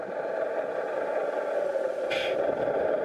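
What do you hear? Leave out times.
Radio-controlled model heavy truck running: a steady engine-like drone with whining tones.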